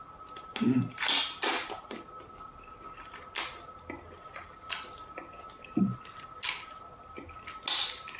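Close-miked eating sounds: irregular wet mouth smacks and clicks from chewing chicken and fufu with okra soup eaten by hand, the sharpest smack near the end.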